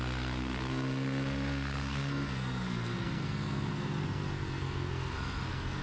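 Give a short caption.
Honda CRF110 pit bike's small four-stroke single-cylinder engine running hard under throttle. Its pitch rises as it accelerates, holds.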